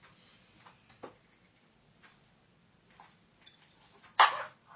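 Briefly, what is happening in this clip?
Spoons and small dishes clinking and tapping on a tray as children scoop and handle seeds: scattered short clinks.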